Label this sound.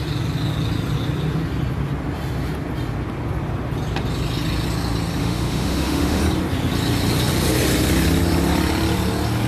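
vehicle engine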